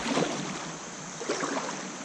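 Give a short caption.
River water splashing and lapping against a kayak's hull, picked up close by a camera mounted on the bow.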